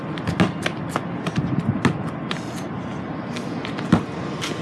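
A basketball bouncing and striking hard surfaces: a few sharp thumps, the loudest about half a second in and just after four seconds, with lighter taps between.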